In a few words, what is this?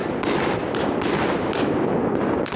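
fireworks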